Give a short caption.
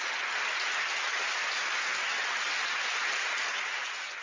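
Concert audience applauding steadily.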